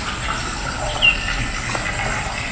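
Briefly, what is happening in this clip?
Outdoor ambience: a steady low rumble and hiss.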